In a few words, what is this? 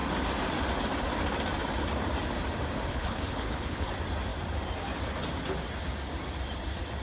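freight train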